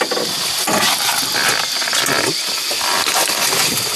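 A steady high drone of insects, with a few sharp clicks, knocks and rustles close to the microphone, the loudest about a second in.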